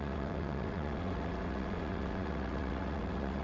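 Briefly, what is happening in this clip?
Ultralight aircraft's engine and propeller droning steadily in flight, heard from on board.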